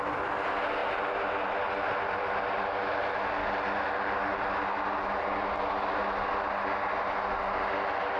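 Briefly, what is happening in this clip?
Lockheed C-130 Hercules's four turboprop engines running on the ground, a loud steady propeller drone: a hum of several fixed tones under a broad rush, holding level without change.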